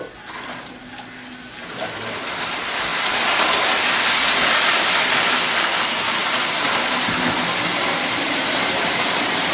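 Model train set's electric whistle blowing: a breathy, steady hiss that builds up over a second or two about one and a half seconds in, then holds.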